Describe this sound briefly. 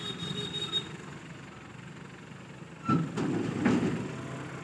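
Mobile crane setting a steel railway bogie down onto a flatbed trailer.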